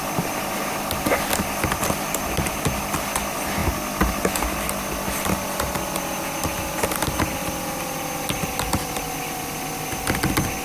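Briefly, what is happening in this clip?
Steady hum of a computer's cooling fan, its pitch drifting slightly up and down, with scattered clicks of typing on a keyboard.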